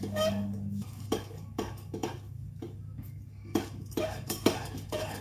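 A spoon clinking and scraping against a bowl as macaroni is stirred with water and cheese powder, in irregular knocks, over a low steady hum.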